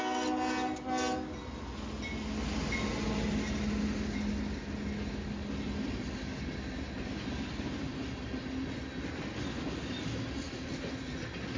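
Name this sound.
freight train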